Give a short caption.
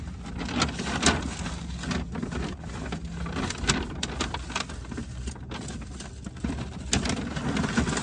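Paper takeout bag rustling and crinkling, with plastic food containers being pulled out and handled in quick, irregular crackles and clicks, over a low steady hum inside the car.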